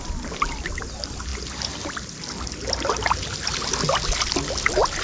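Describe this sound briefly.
Water sloshing and splashing.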